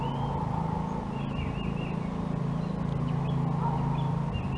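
Birds singing, short repeated phrases of three or four high notes, over a steady low hum.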